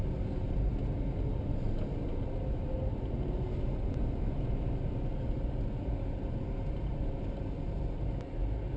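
Car engine and tyre noise heard from inside the cabin while driving, a steady low rumble that dips briefly near the end.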